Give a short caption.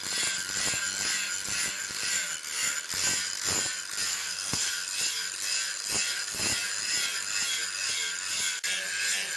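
Handheld angle grinder with a red abrasive disc grinding a steel axe head forged from leaf spring, the motor holding a steady high whine under the grinding noise of the disc on the steel.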